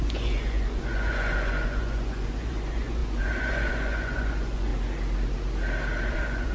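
A person breathing slowly through the nose with a soft whistle on each breath: three breaths about two and a half seconds apart, over a low steady hum.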